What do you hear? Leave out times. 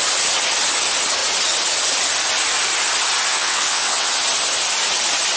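Steady rushing of a jungle waterfall, an even wash of falling water, with a constant high-pitched insect drone above it.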